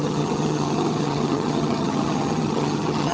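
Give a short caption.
Volvo EC210B crawler excavator working, its diesel engine running steadily with a constant hum while the boom and bucket dig.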